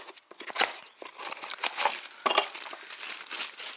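Packaging being handled as an e-bike kit's display unit is taken out of its cardboard box: irregular crinkling and rustling with scattered sharp clicks.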